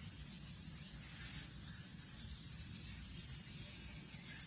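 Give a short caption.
Steady high-pitched insect chorus, like crickets, over a low outdoor rumble.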